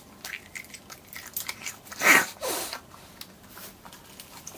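Wet mouth noises from chewing a large wad of chewing gum: scattered small clicks and smacks, with a short vocal sound falling in pitch about two seconds in.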